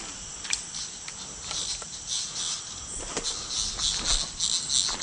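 Chorus of insects chirping: a steady high-pitched drone with rhythmic chirps pulsing over it, getting louder in the second half, and a few faint clicks.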